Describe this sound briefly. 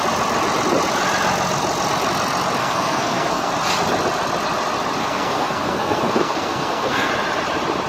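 International Harvester 4386 articulated four-wheel-drive tractor's diesel engine idling steadily, running smoothly just after starting.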